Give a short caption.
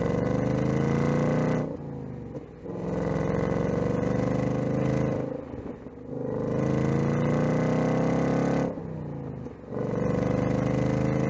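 Ford Mustang Dark Horse's 5.0-litre Coyote V8 accelerating hard. The note rises steadily in four long pulls.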